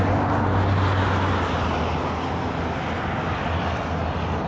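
Steady road noise of a car driving on a highway: tyre roar with a low engine hum, getting slightly quieter toward the end.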